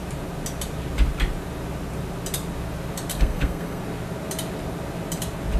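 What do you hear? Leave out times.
Computer keyboard key presses and mouse clicks.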